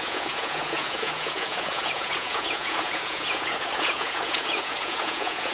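Outdoor ambience: small birds chirping in short falling calls over a steady background hiss.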